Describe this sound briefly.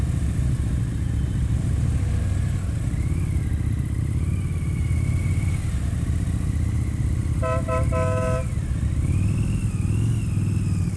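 Harley-Davidson touring motorcycle's V-twin engine running under way, a steady low rumble throughout.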